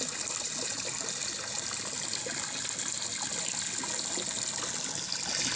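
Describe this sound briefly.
Steady rush of running water, its tone shifting a few times.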